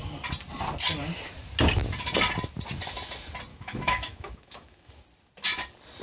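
Irregular metal clicks and clanks from a makeshift car-jack and axle-stand rig being raised a notch, with sharp knocks about one and two seconds in.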